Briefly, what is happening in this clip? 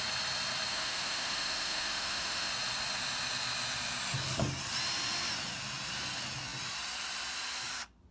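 DeWalt cordless right-angle drill running continuously as it bores a pilot hole through a car's sheet-metal trunk lid.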